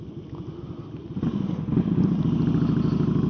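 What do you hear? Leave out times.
Harley-Davidson Heritage Softail's V-twin running at road speed under heavy wind and road rush.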